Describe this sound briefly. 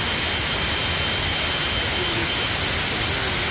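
Tropical forest ambience: a steady hiss with a thin, high insect drone that pulses slightly.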